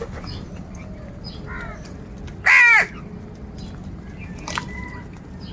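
House crows calling while feeding: one loud, harsh caw about three seconds in, with fainter caws about a second before and two seconds after it. Scattered small clicks run through the calls.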